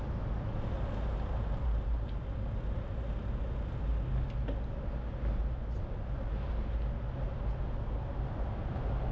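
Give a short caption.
City road traffic heard from a moving bicycle, with a constant low rumble.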